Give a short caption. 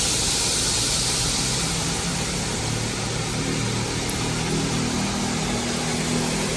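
Water spraying over a car in an automatic car wash, heard from inside the closed cabin of a car fitted with sound deadening as a steady hiss.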